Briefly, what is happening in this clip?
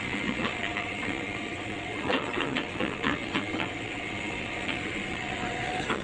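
Tata Hitachi Zaxis 120H hydraulic excavator running steadily while working soil, its engine hum overlaid with whining tones that come and go and a few sharp clanks from the bucket and tracks.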